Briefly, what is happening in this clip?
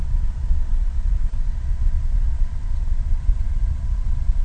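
Steady low rumble of a Falcon 9 first stage's nine Merlin engines burning in flight, during the first-stage ascent.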